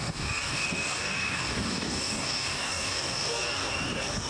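Hawker Sea Hawk's Rolls-Royce Nene turbojet running on the ground with a high whine over a rumble, the whine rising slowly in pitch.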